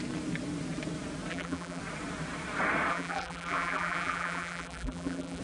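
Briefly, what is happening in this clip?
A motor vehicle engine droning steadily.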